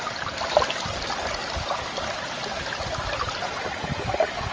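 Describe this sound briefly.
Stream water running steadily over rocks, with a few sharp knocks and clicks scattered through it.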